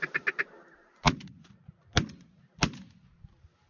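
A short, quick run of duck quacks, then three shotgun shots in under two seconds, the first about a second in.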